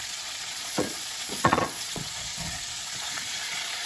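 Raw chicken breast pieces sizzling in hot olive oil in a frying pan, a steady hiss, with a couple of sharp knocks about one and a half seconds in.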